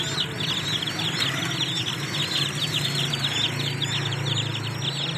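Many small birds chirping continuously, a rapid stream of short, high, falling chirps, over a low steady drone that swells in the middle and fades near the end.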